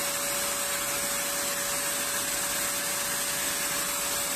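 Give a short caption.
Steady blower-like hiss with a constant mid-pitched hum running under it, unchanging throughout.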